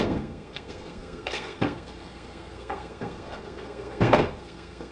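Truck door being pushed shut with a thud just after the start, followed by a softer knock and, about four seconds in, another loud knock.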